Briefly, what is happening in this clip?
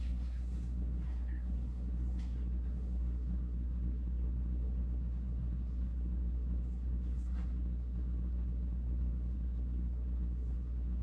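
A steady electrical hum with a stack of overtones, unchanging throughout, with a few faint, scattered clicks and rustles.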